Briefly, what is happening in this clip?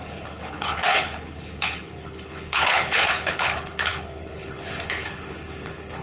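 Hard plastic pieces of a dog puzzle feeder clicking and clattering in irregular bursts as a dog noses at the covers and compartments to get at the treats. Some knocks come in quick clusters.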